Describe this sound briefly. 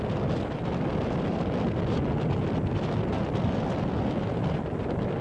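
Strong onshore wind of about 10–11 m/s buffeting the microphone as a steady rumbling noise, over choppy sea and surf.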